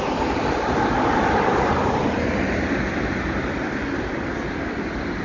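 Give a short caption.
A motor vehicle passing on the street.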